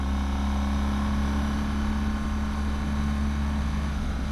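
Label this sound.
motorcycle engine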